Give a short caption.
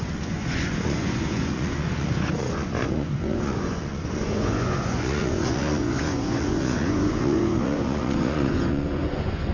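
Motocross bike engine ridden hard, heard close up from the rider's helmet: repeatedly revving up through the gears and dropping back between bends.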